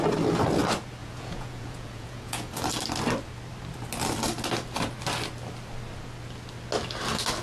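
Packing tape on a cardboard shipping box being slit with scissors and torn loose, in several short rasping bursts; the first and loudest lasts about a second.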